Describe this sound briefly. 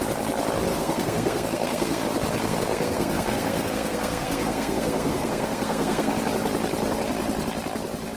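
Helicopter in flight.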